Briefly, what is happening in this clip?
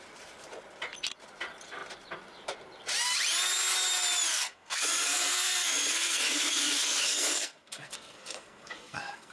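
Power drill-driver running in bursts, driving the screws that fix an air-conditioner outdoor-unit wall bracket into plugged holes, its whine wavering in pitch as it loads.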